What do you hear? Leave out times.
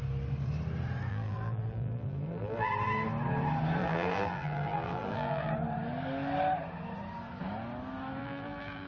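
Several race cars circling a track, their engines revving up and down as they go through the gears, with skidding and tyre squeal.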